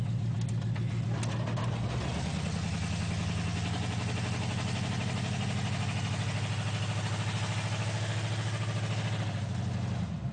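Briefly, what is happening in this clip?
Chevy pickup engine running loud through open headers while driving, heard from inside the cab. The exhaust note rises and falls several times as the throttle changes.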